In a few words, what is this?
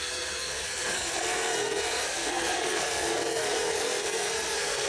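drill brush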